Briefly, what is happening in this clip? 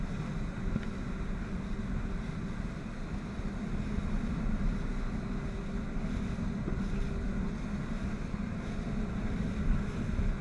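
Jet ski running at speed, its engine a steady hum under wind buffeting the microphone and the rush of spray off the hull.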